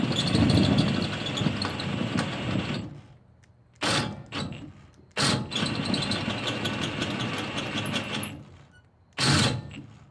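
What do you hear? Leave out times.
Cordless drill boring through a steel tab, drilling out a pre-drilled hole.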